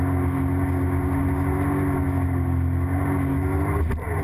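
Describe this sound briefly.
Sea-Doo GTX jet ski running at cruising speed.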